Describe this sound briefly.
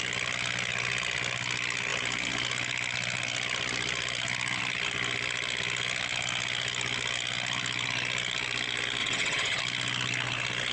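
A small wooden cargo boat's Mitsubishi 4D31 four-cylinder diesel engine running steadily under way, a constant low drone, with water rushing and splashing along the hull.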